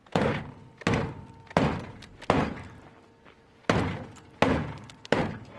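Boker Vox T-Hawk carbon-steel tomahawk chopping into the sheet-metal edge of a car hood: a run of about seven sharp metal-on-metal strikes, roughly one every three-quarters of a second with a short pause midway, one strike leaving a brief ringing tone.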